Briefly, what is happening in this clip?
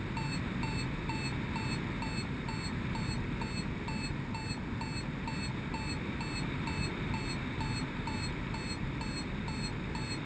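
Paragliding variometer beeping in rapid, even short chirps, which signals that the glider is climbing in lift, over a steady rush of wind.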